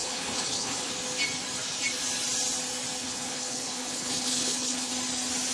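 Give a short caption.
CNC contour-cutting machine with a high-speed router bit cutting curved parts through a stack of wooden boards. It makes a loud, steady, hissing cutting noise over a constant machine hum.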